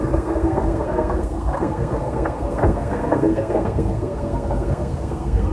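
Car road noise: a steady low rumble with a few faint knocks.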